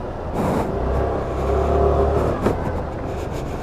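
Motor scooter engine pulling away and accelerating, swelling over a couple of seconds and then easing off, with street traffic noise.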